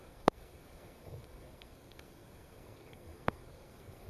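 Kayak on a choppy lake: faint, steady water swishing and lapping against the hull, with two sharp knocks about three seconds apart.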